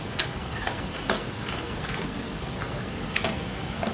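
A few light, separate clicks and taps of small bottles and plastic caps being handled, the sharpest about a second in and another near the end.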